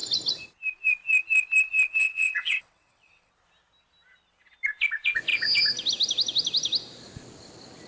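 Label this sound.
songbird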